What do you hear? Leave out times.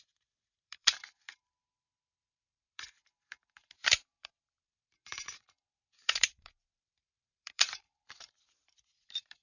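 A handgun magazine being loaded.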